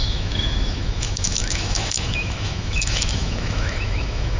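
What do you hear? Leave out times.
Cast net being handled as the catch is picked out of the mesh.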